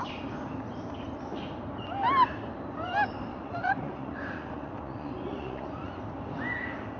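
Japanese macaques giving coo calls: short, clear calls that rise and then fall in pitch, the loudest a cluster about two and a half to four seconds in, with fainter ones near the start and near the end.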